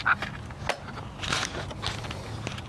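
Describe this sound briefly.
Handling noise and footsteps while a handheld camera is carried: a scatter of short sharp clicks with brief rustles between them.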